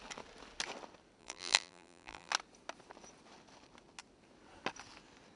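A handful of short, sharp clicks and ticks spread over a few seconds, the loudest about halfway through the second second, with faint rustling between them.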